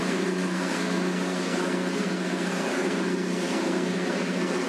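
Motorboat engine running at a steady speed on a river: a constant low drone with water and wind rush over it, which stops suddenly just before the end.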